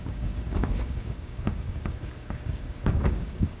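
Chalk writing on a blackboard: a series of short scratching strokes and taps as letters are written, the strongest about three seconds in.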